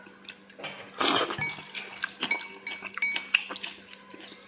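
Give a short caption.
A person eating fried rice noodles close to the microphone: wet chewing and mouth noises.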